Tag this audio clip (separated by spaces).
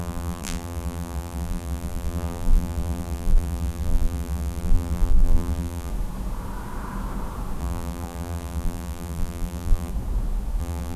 weather wind whistling gusts storm window rattling